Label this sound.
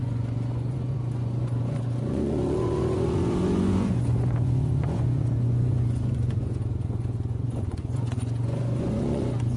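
ATV engine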